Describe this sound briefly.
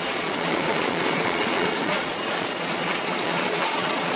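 Facial tissue making machine running.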